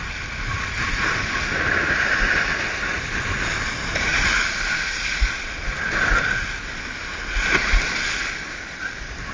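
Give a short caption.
Water rushing and splashing along a windsurf board riding through shore-break surf, picked up by a camera mounted on the board, with wind on the microphone.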